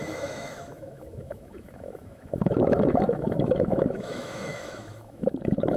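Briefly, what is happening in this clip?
Scuba diver breathing through a regulator underwater: a short hiss from the regulator on each in-breath.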